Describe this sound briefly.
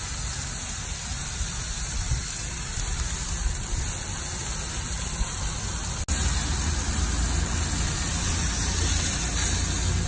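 Marinated ribeye steaks sizzling on a grill grate, a steady hiss over a low rumble.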